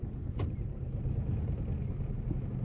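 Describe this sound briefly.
Yacht's inboard engine running steadily under way, a low even hum.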